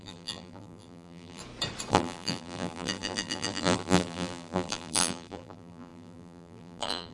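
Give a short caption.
Light clicking, clinking and rustling of things being handled.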